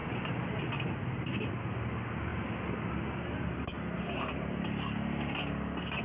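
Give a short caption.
Steel ladle scraping and clinking against a large iron kadai while vegetables and Manchurian balls are stir-fried, over a steady background hiss.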